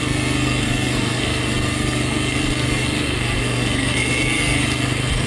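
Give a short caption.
Dirt bike engine idling steadily.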